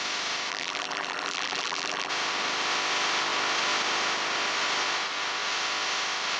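Steady electrical hum with a hiss over it.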